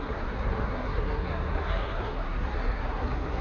Wujiaochang, Yangpu District - The crowd
Sitting square edge, Traffic Sound, Binaural recording, Zoom H6+ Soundman OKM II